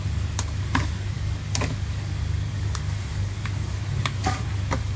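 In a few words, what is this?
slime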